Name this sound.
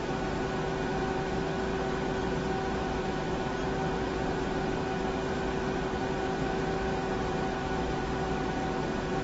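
electrical hum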